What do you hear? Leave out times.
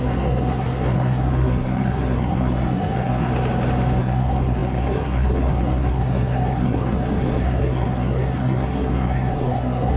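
Cat 301.7 CR mini excavator's diesel engine running at a low steady speed.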